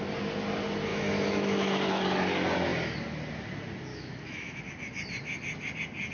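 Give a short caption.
A vehicle passes.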